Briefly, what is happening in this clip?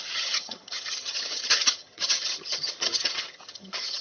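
Small plastic building bricks clattering and rattling as they are tipped out of plastic bags into plastic bowls and handled, with the plastic bags crinkling, in repeated bursts.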